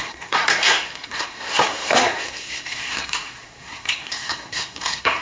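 Small cardboard accessory box being opened and handled, with a few sharp knocks and scrapes, the loudest about one and a half seconds in. The bagged metal mounting parts inside clink as it moves.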